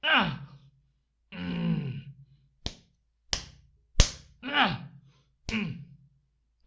Sound effects > Human sounds and actions
Fighting Sounds
Me, pretending fight sounds.
agression, angry, fighting